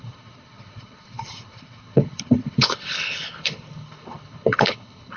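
Polished crystals, a carnelian egg and rose quartz stones, set down one after another on a hard tabletop: a handful of sharp knocks and clicks from about one and a half seconds in, with a short scrape after the third.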